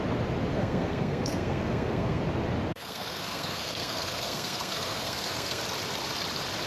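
A small mountain stream trickling and splashing over mossy rocks, a bright steady hiss that cuts in abruptly about two and a half seconds in. Before it there is a lower, steady rushing noise.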